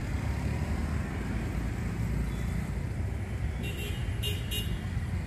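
City street traffic: a steady rumble of motorbikes and cars passing, with a few short horn beeps from about three and a half seconds in.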